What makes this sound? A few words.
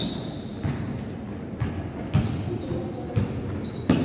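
basketball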